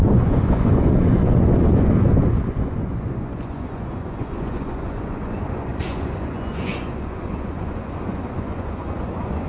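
Transit bus engine running loud for the first two and a half seconds, then easing to a steady idle. A thin high squeal comes around four to five seconds in, and two short, sharp air releases about a second apart follow from the stopped Gillig Phantom bus's air system.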